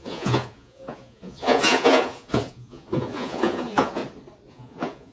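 Bread dough being worked by hand on a wooden table: irregular thumps, knocks and handling noises as pieces are pressed and rolled.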